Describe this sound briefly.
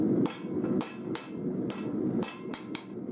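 Hand hammer striking a red-hot steel knife blade, forged from a file, on an anvil.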